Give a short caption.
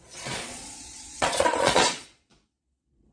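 Stainless steel cooking pot and metal lid being handled on an electric stovetop.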